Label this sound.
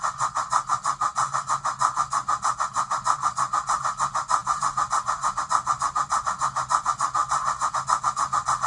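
model locomotive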